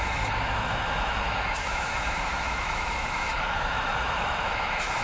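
Badger 250 airbrush hissing in on-off bursts as it sprays leather print colour: one burst ends about half a second in, another runs from about two to three and a half seconds, and a third starts near the end. Under it a hair dryer blows steadily.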